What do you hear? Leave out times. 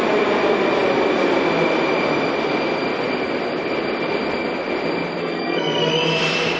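Metro train pulling out along the station platform.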